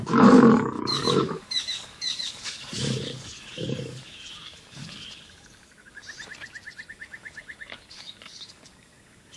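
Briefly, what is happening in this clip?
Male lions snarling and roaring as they fight.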